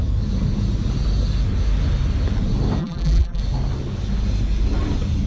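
Boat engine running steadily at trolling speed, a low, even rumble.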